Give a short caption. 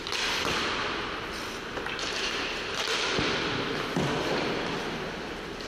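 Ice hockey practice: about a dozen sharp knocks at irregular intervals as sticks strike pucks and pucks hit the boards and glass. Under them runs a steady scraping noise of skates on the ice.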